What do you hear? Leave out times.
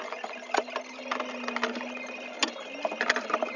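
Scattered light clicks and taps from a thin hardboard back panel being handled and set onto a chipboard cabinet carcass, over a faint steady hum.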